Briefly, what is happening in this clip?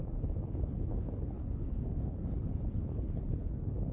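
Steady wind buffeting the microphone, a low rushing noise with no distinct events.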